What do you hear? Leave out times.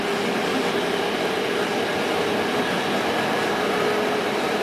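Moving passenger train heard from inside a coach: a steady running noise with a whine that slowly rises in pitch.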